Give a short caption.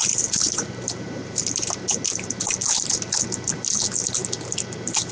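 Wrapper of a 2011 Panini Absolute football card pack being torn open and crinkled by hand.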